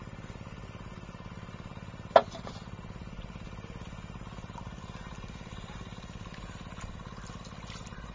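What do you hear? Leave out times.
Bamboo-tube fish traps being handled and set into the mud of a riverbank.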